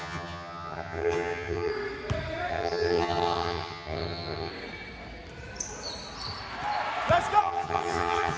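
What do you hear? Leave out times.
Basketball game in a gymnasium: the ball bouncing, sneakers squeaking on the court, and players' and spectators' voices, all echoing in the large hall.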